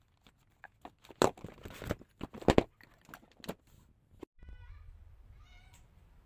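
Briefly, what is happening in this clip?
Packaging being torn open and crinkled by hand in a long run of irregular rips and rustles.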